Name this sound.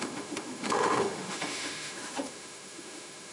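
wire handling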